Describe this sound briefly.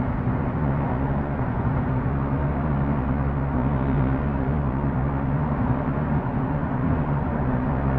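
Steady background hum.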